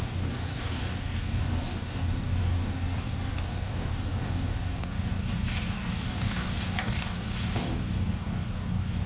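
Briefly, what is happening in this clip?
Pickup truck engine running steadily as the truck backs up to an equipment trailer. Later come sharp metal clanks and rattles of the trailer coupler and safety chains being hooked to the hitch, over an idling engine.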